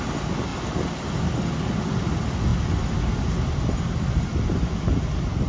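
Passenger train coach rolling along the track: a steady rumble of wheels on rails, heard from an open window with wind noise on the microphone.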